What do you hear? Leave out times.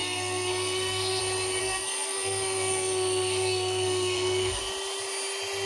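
Dremel rotary tool running at high speed, carving into wood: a steady high whine that sags briefly in pitch a few times as the bit bites into the wood.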